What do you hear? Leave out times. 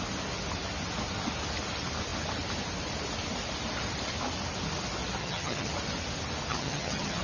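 Shallow river flowing over rocks: a steady rushing, babbling noise of water.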